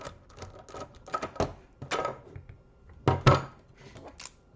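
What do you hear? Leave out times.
Many small clicks and clacks as a Crosman 760 Pumpmaster air rifle is taken apart by hand: a screwdriver works the plastic stock's screws and the stock halves and small parts are handled, with a few louder clacks scattered through.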